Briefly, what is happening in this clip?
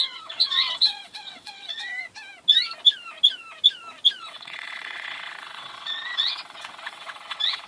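Caged canaries singing: long rolling trills and strings of gliding whistled notes.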